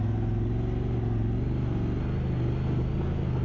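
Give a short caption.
Honda Talon X side-by-side's parallel-twin engine running at low revs as the machine crawls along a rough dirt trail, heard from inside the cab. It is a steady drone whose pitch rises and falls a little with the throttle.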